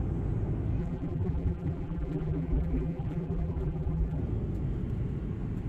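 Jet airliner cabin noise in flight: an even, deep rush of engine and airflow noise heard from a window seat.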